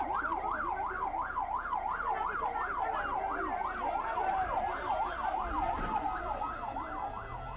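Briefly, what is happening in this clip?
Emergency vehicle siren in a fast yelp.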